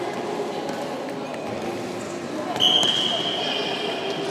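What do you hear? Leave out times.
Futsal game in a large echoing sports hall: players' shouts and calls.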